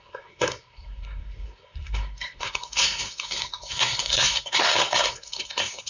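Trading cards being flicked through by hand: a run of light clicks and rustles as the cards slide and snap against each other, busiest in the middle and stopping shortly before the end.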